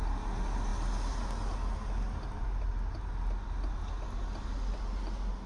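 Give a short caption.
Car engine running with low road rumble, heard from inside the cabin while driving in traffic.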